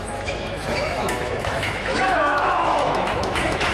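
Foil fencers' footwork on the piste, with shoes stamping and squeaking and short clicks of blade contact. About halfway through comes a loud wavering voice that falls in pitch, the kind of shout fencers give as a touch is scored.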